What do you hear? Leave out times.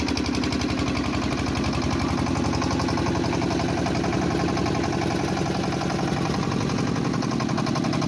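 Kirloskar diesel engine on a concrete mixer running steadily, with a fast, even firing beat.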